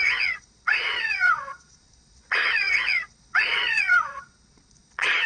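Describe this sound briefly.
Alarm clock's cat-meow alarm sound going off.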